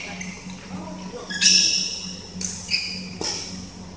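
Badminton rally: sharp racket hits on the shuttlecock, about three in a row, mixed with short high squeaks of sneakers on the court floor, ringing in a large hall.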